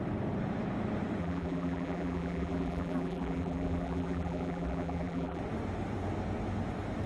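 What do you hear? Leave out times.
Diesel engines of InterCity 125 (HST) power cars.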